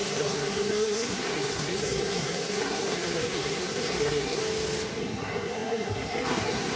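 High-pressure washer running with its foam gun spraying: a steady hiss over a constant machine hum. The hiss drops away for about a second and a half after the middle, then comes back.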